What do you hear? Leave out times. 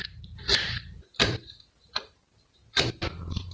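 Kitchen knife slicing garlic, shallots and spring onion on a plastic cutting board.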